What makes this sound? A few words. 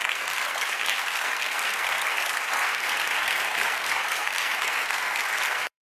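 audience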